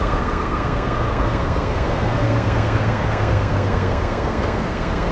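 Steady low rumble and hiss of street traffic ambience, with a faint thin siren-like tone that rises slightly and then slowly falls over the first half.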